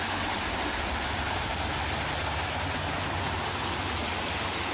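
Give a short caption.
Shallow rocky creek flowing over stones, a steady, unbroken rush of running water.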